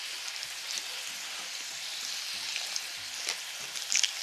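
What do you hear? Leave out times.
Pork belly sizzling on a griddle pan, a steady hiss.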